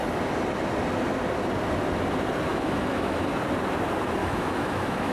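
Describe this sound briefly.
GWR Hitachi intercity express train rolling slowly past, slowing for a red signal, with a steady rumble of wheels on rail.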